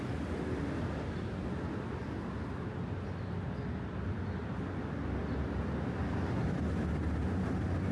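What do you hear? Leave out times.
City road traffic: cars passing on the road beside the pavement, a steady rush of tyres and engines with a low hum.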